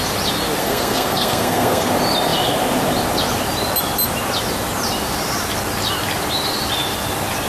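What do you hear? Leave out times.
Small birds chirping over a quiet outdoor background.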